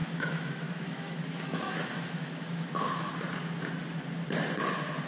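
Plastic pickleball being hit back and forth with paddles in a rally: about five sharp, hollow pocks with a short ring, two in quick succession near the end, echoing in a gym hall.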